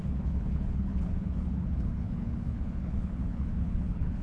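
A nearby engine running steadily with a low hum over a constant low rumble.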